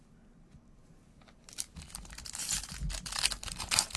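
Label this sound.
card pack wrapper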